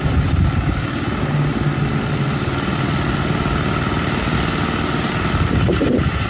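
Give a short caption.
Kubota ZT 55 walking tractor's single-cylinder diesel engine running steadily while it hauls a trailer of rice sacks out of the mud.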